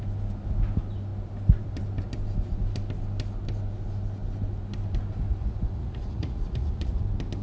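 Chalk writing on a chalkboard: irregular small taps and scratches as the letters are formed, over a steady low electrical hum. One louder knock about one and a half seconds in.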